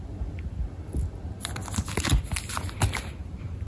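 Clear plastic bags of model-kit parts crinkling as they are handled, a quick run of crackles starting just under one and a half seconds in and lasting about a second and a half.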